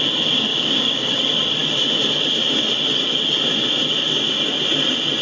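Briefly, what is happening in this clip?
A freight train's cars, covered hoppers and tank cars, rolling steadily past, with a continuous high whine riding over the rolling noise; heard through the live train cam's playback speaker.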